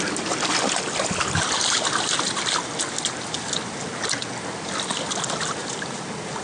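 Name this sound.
water splashing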